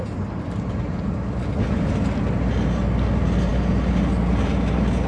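Truck engine and tyre noise heard from inside the cab at highway speed, a steady low rumble that grows louder about one and a half seconds in as the truck drives into a road tunnel.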